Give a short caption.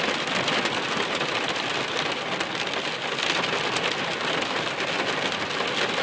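Steady rain: a dense, even patter of many drops, with no let-up.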